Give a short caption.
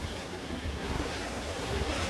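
Diesel-hauled freight train passing, with a heavy low rumble and the noise of wagons rolling on the rails.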